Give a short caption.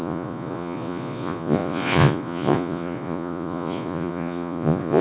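Kitchen clatter as plastic containers and kitchen items are handled.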